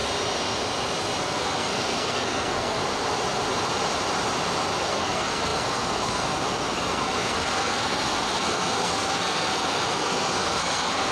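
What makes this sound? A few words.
jet engine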